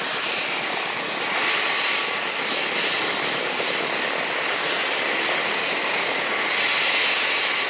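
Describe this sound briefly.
Attack helicopter's turbine engines running on the ground with the rotor turning: a steady, loud rushing whine, with louder surges of hiss now and then.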